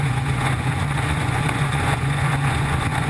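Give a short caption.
Flat-bottom V-drive race boat's engine running at speed, a loud steady drone over the rush of water spray from its wake.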